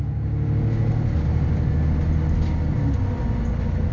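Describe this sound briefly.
Diesel engine and drivetrain of an Alexander Dennis Enviro 400 double-decker bus running under way, heard from the rear seats inside the lower deck. A deep engine rumble swells and eases with the driving, and whines glide up and down in pitch as the bus speeds up and slows.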